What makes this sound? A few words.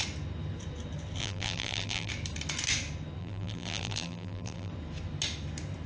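blade scraping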